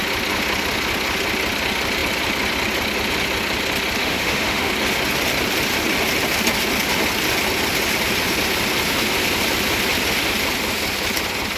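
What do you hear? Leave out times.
IMT 577 DV tractor's diesel engine running steadily under working load, driving a SIP Tornado 80 tractor-mounted corn picker, whose machinery runs along with it.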